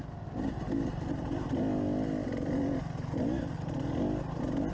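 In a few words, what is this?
motorcycle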